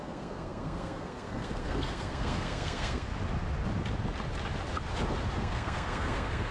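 Wind buffeting the microphone, a heavy rumble that grows louder about one and a half seconds in, with beach surf in the background. A few short clicks and knocks sound through it.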